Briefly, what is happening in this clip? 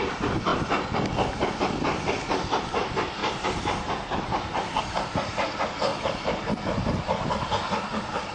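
GWR steam locomotive working a train, with rhythmic exhaust beats and hissing steam.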